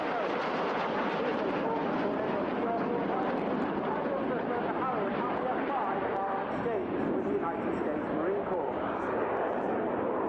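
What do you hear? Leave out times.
A formation of BAE Hawk T1 jets with Adour turbofan engines flying past, giving steady, loud jet engine noise.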